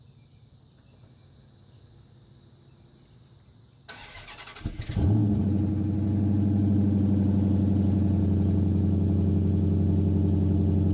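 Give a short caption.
2014 Dodge Charger R/T's 5.7-litre Hemi V8 through a Dynomax aftermarket exhaust, started from cold.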